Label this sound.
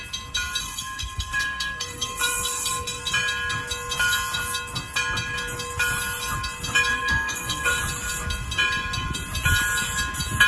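steam locomotive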